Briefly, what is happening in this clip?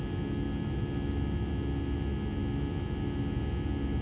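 Cabin noise of an Airbus A320-214 with CFM56 jet engines, heard from a window seat over the wing while climbing out.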